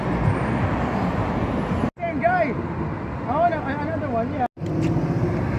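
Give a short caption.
City street traffic: car engines running and cars driving past, in several short spliced clips.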